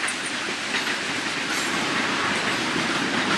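Freight train rolling past close by: a steady rumble of railcars with wheels clicking over the rail joints.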